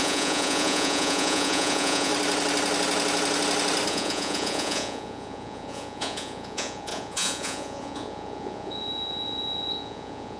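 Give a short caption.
Barudan multi-needle commercial embroidery machine stitching a design onto a cap, with a fast, steady rattle of the needle bar.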